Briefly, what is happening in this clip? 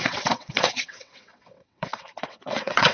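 Trading card packaging being torn open and crinkled.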